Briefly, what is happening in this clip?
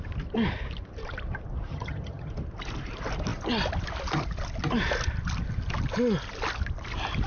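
Wind and water rumbling on the microphone of a kayak at sea.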